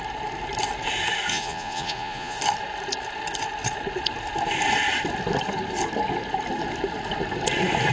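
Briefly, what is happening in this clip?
Underwater sound of scuba regulator breathing.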